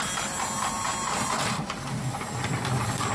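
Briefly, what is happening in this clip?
Battery-powered toy steam locomotive running, its small geared motor and drive wheels whirring, with clicks and knocks now and then.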